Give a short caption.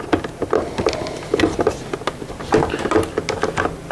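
Irregular light clicks and knocks of hard plastic as a hose fitting is worked into the housing of a Hoover REACT Professional vacuum's power head.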